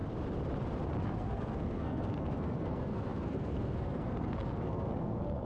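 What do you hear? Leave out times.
Rescue helicopter running steadily: a continuous rushing noise with a faint high whine.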